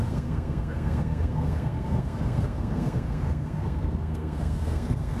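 A tour boat's engine running steadily, heard as a low, even rumble, with wind buffeting the microphone on the open deck.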